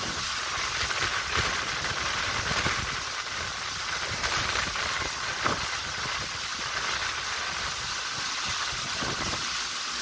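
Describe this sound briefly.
Water rushing steadily over the surface of a bowl water slide: a continuous hiss.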